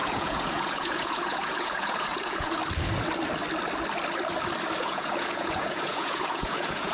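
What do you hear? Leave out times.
Shallow rocky stream running and trickling over stones, a steady rushing water sound, with a few soft low thumps scattered through it.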